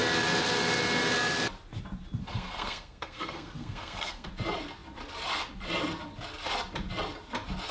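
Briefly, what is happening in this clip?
Power jointer running with its dust collector, a steady machine hum with fixed tones as a white oak board is fed across the cutterhead.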